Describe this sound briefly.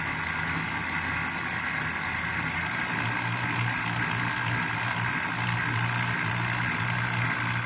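Small DC motor spinning an aluminium drum through a belt drive, running steadily with a hissing whir that slowly grows a little louder.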